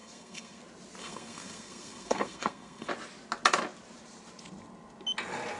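A few sharp clicks and knocks, then a short beep, and a Sieg SC4 mini lathe starting up about four and a half seconds in, its motor and four-jaw chuck spinning up to a steady run.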